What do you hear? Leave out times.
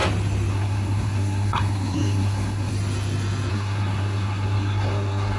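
Steady low machine hum with scattered sharp clicks and knocks from a tin can and a handheld oxygen analyzer being handled.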